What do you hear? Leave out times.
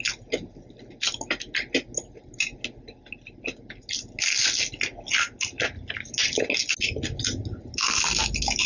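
Close-miked chewing of crispy breaded fried shrimp: irregular sharp crunches and crackles as the batter breaks between the teeth, with louder bursts of crunching coming in clusters a few times through.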